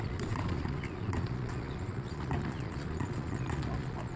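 A volleyball being struck by hand and bouncing on a concrete court. Several sharp slaps and thuds come at irregular intervals over a steady low hum.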